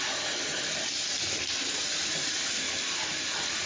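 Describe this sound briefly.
Bathroom sink tap running steadily, with occasional splashing as the face is rinsed of shaving lather between passes.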